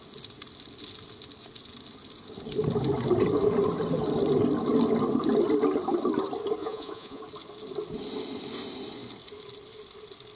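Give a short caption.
A scuba diver's own breathing heard underwater through the camera: three long bursts of exhaled bubbles rushing up past the camera, with a quieter hiss of inhaling through the regulator in the gaps between them.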